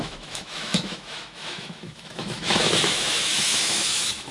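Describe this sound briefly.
Cardboard packaging box being handled and slid up off a computer case packed in polystyrene foam end caps. Scattered rustles and knocks come first.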